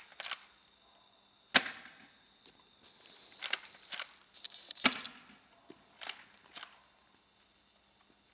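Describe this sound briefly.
Swiss Arms Shotgun MS spring-powered airsoft pump shotgun being racked and fired again and again: a series of sharp mechanical clacks and snaps, some in quick pairs, with short pauses between rounds.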